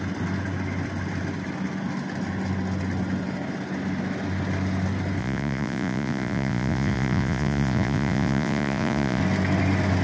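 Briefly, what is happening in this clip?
Farm machinery diesel engine running steadily at constant speed, a low even drone that grows slightly louder over the stretch.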